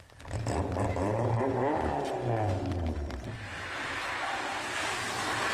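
Peugeot 205 rally car engine revving hard, its pitch climbing and dropping as it changes gear. From about halfway a steady hiss of tyres on wet tarmac takes over.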